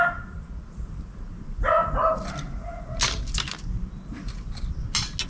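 A dog barking, once near the start and twice more about two seconds later, with a few sharp clicks after the middle and near the end.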